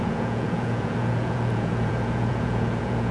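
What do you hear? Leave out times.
Steady low electrical mains hum with a light hiss under it, unchanging throughout.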